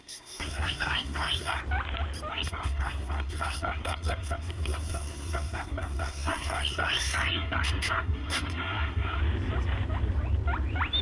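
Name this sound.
squeaks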